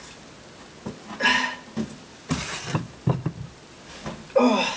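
A man grunting and breathing hard with strain while working a heavy 15-inch subwoofer into a cramped enclosure. There are two short grunts, one about one and a half seconds in and one near the end, a noisy breath or rustle in between, and a few sharp knocks.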